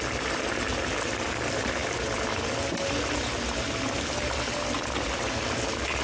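Bata fish curry boiling hard in a steel wok on a gas stove, the thick sauce bubbling and crackling steadily, with one sharper pop about two and a half seconds in.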